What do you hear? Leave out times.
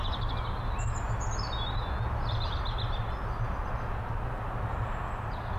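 Outdoor ambience: a steady low rumble and hiss.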